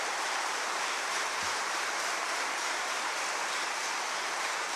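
Sustained applause from a large audience of many people clapping, steady in level.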